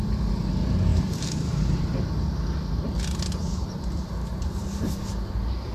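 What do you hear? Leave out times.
Low, steady rumble of a car's engine and tyres heard from inside the cabin while crawling in slow traffic on an unpaved road.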